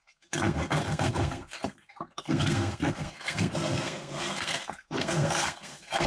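A knife blade slitting packing tape along the seam of a cardboard box: a series of ripping, scraping strokes of tape and cardboard, with short pauses between them and a brief sharp rip near the end.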